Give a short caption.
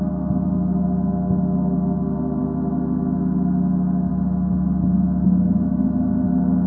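Gong played in a long, continuous wash of many layered ringing tones, swelling and easing in loudness.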